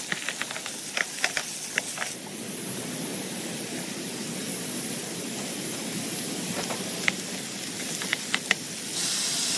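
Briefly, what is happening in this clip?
Heavy rain falling on a tent: a steady hiss of rain with sharp ticks of single drops striking the fabric in places. The texture and loudness change abruptly several times.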